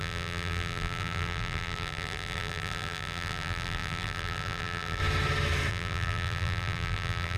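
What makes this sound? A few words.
snowmobile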